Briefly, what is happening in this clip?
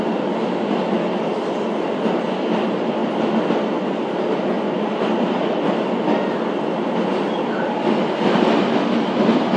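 Passenger train running, heard from inside the carriage.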